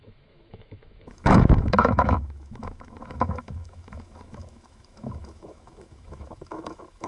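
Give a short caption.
Underwater sound over a shallow rocky reef: a faint, continuous crackle of small clicks.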